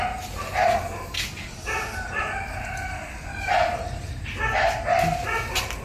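Roosters crowing in the background, several drawn-out calls one after another, over a steady low rumble.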